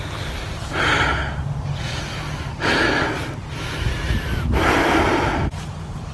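A person breathing heavily, with a loud breath about every two seconds, over a steady low rumble.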